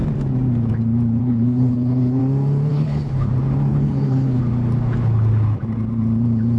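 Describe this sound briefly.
Car engine heard from inside the cabin during an autocross run.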